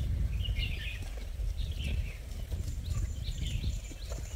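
Wind buffeting the microphone as a low rumble, with small birds chirping a few times.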